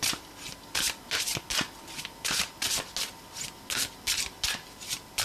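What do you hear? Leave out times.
Tarot cards shuffled by hand.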